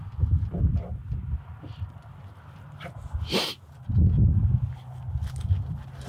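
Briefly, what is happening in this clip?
Pheasant leg and thigh being cut and worked free at the hip joint with a knife: a run of small clicks, crackles and tearing of skin and sinew.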